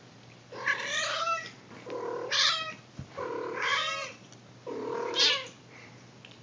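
Sphynx cat giving four drawn-out meows in a row while play-wrestling with another cat, each call a little under a second long.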